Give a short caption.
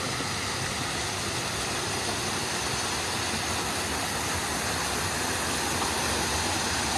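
Water rushing steadily down a small rocky cascade in a garden stream, slowly growing louder.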